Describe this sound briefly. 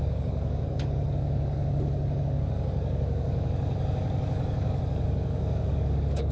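Tow truck engine running steadily with a deep drone.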